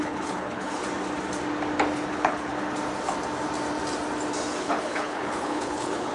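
Heavy-duty lathe running, its spindle turning a large steel workpiece with a steady hum. A few sharp metallic clinks come through in the middle.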